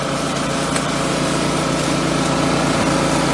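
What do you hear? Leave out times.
Elephant-grass chopper driven by a small engine running steadily, its spinning cutter shredding fed grass stalks.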